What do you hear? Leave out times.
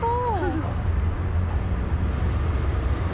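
Steady low rumble of a vehicle crossing a steel truss bridge, heard from inside.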